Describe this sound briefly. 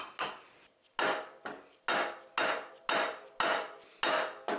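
Hand-scraping a wooden hammer handle.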